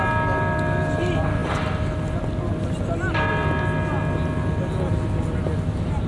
San Marco, Wenecja, Włochy - Ringing bells in noon ( binaural)
Ringing bells in noon and soundscapes around ( binaural)
OLYPUS LS-100